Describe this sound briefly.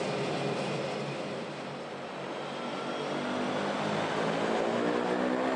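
Air Tractor AT-402 turboprop crop-spraying plane running on the ground: steady engine and propeller noise with a thin high turbine whine.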